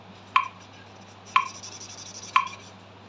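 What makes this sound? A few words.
metronome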